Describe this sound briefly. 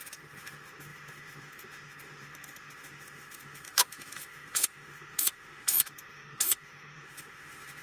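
Sped-up workshop handling sounds: scattered sharp clicks and clinks of aluminium aircraft parts, Clecos and hand tools being picked up and set down, over a steady hum.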